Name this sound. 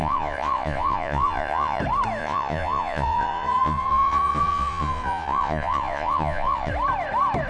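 siren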